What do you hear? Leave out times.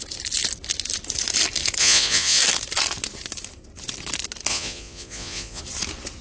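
A trading card pack's wrapper being torn open and crinkled by hand.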